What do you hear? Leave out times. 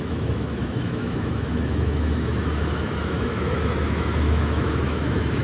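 Diesel locomotive of a passenger express pulling into the station.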